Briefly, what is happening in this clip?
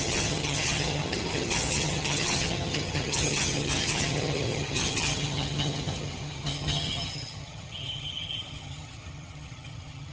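Wheels of a passing passenger train's coaches clattering rhythmically over the rail joints, over a steady rumble.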